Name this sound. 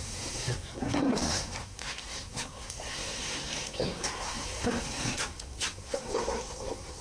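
cooking utensils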